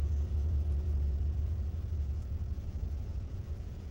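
Low, steady rumble of road and wind noise from a vehicle travelling along a highway, heaviest in the first couple of seconds and easing off after.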